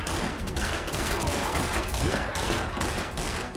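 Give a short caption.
Heavy gunfire.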